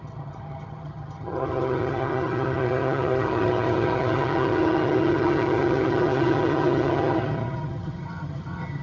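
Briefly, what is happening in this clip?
Approaching Union Pacific diesel freight train sounding its multi-chime air horn.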